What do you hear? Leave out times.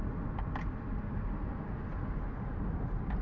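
Car engine and road noise heard from inside the cabin while driving at low speed, a steady low rumble.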